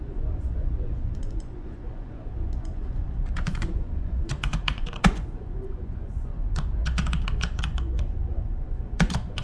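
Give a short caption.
Computer keyboard being typed on in several bursts of rapid keystrokes, over a low steady hum.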